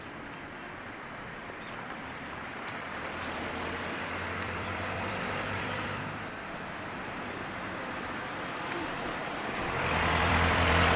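Motor vehicles passing on a road: an engine hum swells and fades about four to six seconds in, and a louder vehicle approaches near the end.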